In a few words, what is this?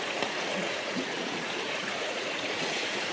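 river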